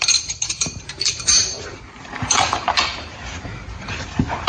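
Scattered metallic clicks and jingles of hand tools and hardware being handled, the sharpest about one and a half seconds in and a few more near the end.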